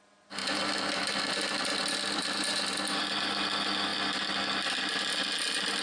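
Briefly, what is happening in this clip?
Drill press drilling through a steel plate.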